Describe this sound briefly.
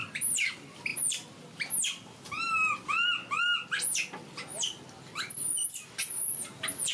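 Baby long-tailed macaque crying: a long run of short, high-pitched arching cries repeated one after another, mixed with sharper squeals that sweep very high. These are the distress calls of an infant monkey.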